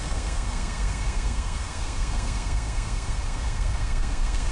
Ichimiyake Yasu-shi, Shiga-ken, Japan - Japanese bush warbler
Japanese bush warbler (uguisu, 鶯), pheasant (kiji, キジ), crow (karasu, カラス), and traffic sounds recorded on a Sunday afternoon with a Sony PCM-M10 recorder and Micbooster Clippy EM172 stereo mics attached to a bicycle handlebar bag.